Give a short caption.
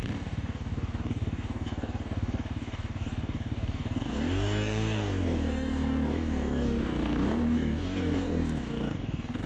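Dirt bike engine being ridden, its pitch rising and falling again and again as the throttle is opened and closed.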